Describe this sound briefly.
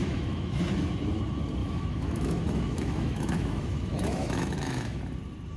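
Loud vehicle engines running and revving: a deep rumble with several louder surges.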